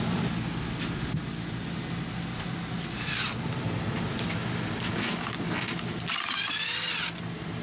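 Cordless drill-driver backing screws out of a mold, its motor whirring briefly about three seconds in and again, louder, for about a second near the end, over a steady low hum.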